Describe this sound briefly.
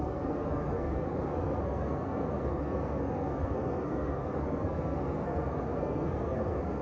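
Steady engine and airflow drone heard inside a KC-135 Stratotanker's cabin in flight.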